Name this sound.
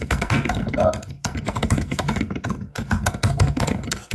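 keyboard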